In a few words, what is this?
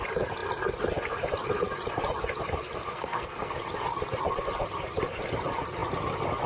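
aquarium water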